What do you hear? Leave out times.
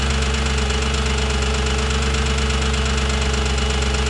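Audi B7 S4's 4.2-litre V8 idling steadily with a loud, rapid ticking from the valve train. The tick seems to come from the rear of cylinder bank 1, loudest near the cam adjusters and cylinder 4 valve train.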